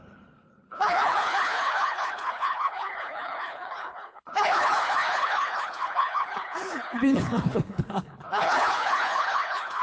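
Laughter in three bursts of about four seconds each, every burst cutting in and stopping abruptly. A man laughs along during the second burst.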